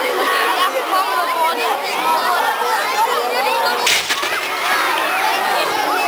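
Crowd of people chattering, with a single sharp distant shot about three and a half seconds in.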